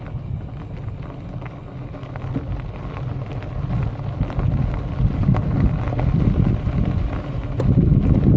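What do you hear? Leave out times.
Bicycle tyres rolling and crunching over a gravel path, with wind buffeting the camera microphone.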